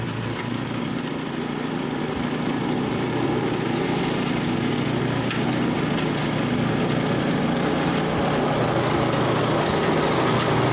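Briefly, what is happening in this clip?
Ariens snowblower's small gas engine running steadily under load while clearing snow, with the hiss of its auger and chute throwing snow.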